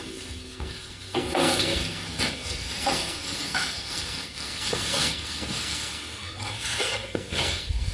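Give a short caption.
Large plastic bag rustling and crinkling as it is rummaged through, with a few sharp knocks from the hard parts inside it.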